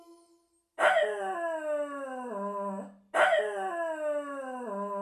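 Dog howling. A held howl ends right at the start, and after a short pause come two long howls, about a second in and again just past three seconds. Each starts high and slides down to a low, wavering note.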